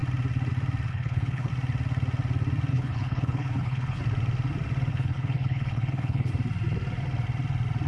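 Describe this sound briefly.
Motorcycle engine running at a steady speed while riding along a dirt track, a constant low engine drone.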